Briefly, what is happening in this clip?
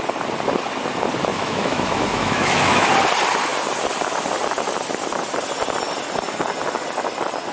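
City street traffic heard from a moving bicycle.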